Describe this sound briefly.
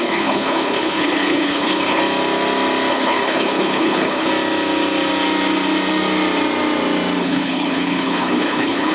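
Detroit Diesel 3-53 three-cylinder two-stroke diesel engine running on a stand.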